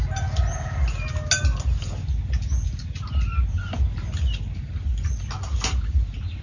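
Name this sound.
rooster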